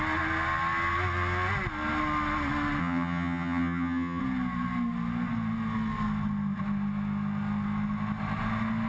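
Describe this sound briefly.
Suzuki GSX-R sportbike's inline-four engine heard from on board.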